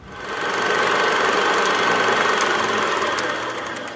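Old film projector running, a steady mechanical whirr and clatter that swells in about a third of a second in, with faint crackles toward the end.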